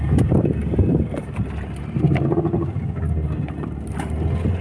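Fishing boat's engine running steadily, a low hum, with a few knocks on deck.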